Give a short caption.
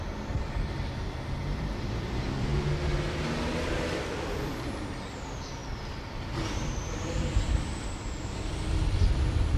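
CSR SDA4 diesel-electric locomotive running while shunting a cement train.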